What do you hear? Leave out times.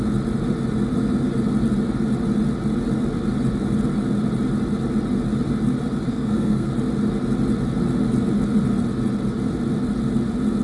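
Steady cabin drone inside a Ryanair Boeing 737-800 on its descent to land: engine hum and air rushing past the fuselage, heard from a window seat. The level holds even throughout, with no changes in engine power.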